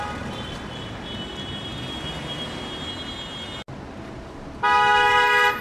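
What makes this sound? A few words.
car horn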